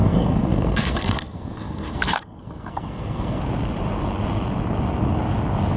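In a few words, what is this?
wind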